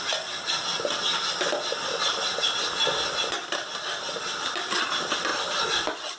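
Chopped vegetables tipped from a plastic bowl into an aluminium pressure cooker: irregular clatters and knocks as the pieces drop in and the bowl bumps the pot, over a steady background hiss.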